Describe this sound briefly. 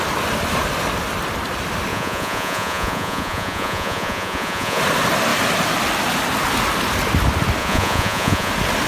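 Small sea waves washing over a flat rock shelf.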